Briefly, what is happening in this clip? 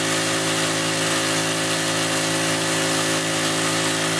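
Small engine on a suction dredge running steadily and driving its water pump, with water rushing through the dredge.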